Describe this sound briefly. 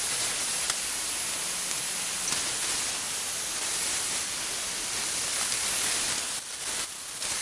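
Electric heat gun blowing: a steady hiss of fan and hot air that cuts out and comes back several times.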